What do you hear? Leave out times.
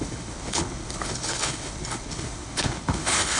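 Hands stretching and kneading a fluffy, stringy slime: irregular sticky pops and crackles over a soft tearing hiss as the strands pull apart.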